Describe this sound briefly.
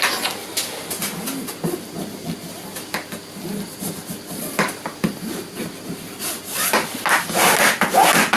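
Paper and greyboard being handled, slid, taped and pressed on a plastic cutting mat: scattered rustles, taps and scrapes.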